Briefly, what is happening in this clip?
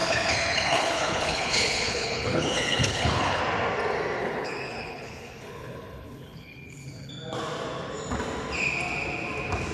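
Doubles badminton rally.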